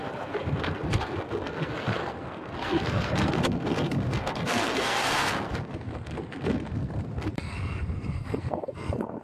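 Wind buffeting a phone's microphone on a moving motorcycle, over the engine and road noise, with a brief louder rush of hiss about halfway through.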